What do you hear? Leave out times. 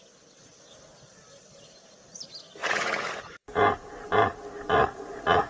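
Horses calling outdoors.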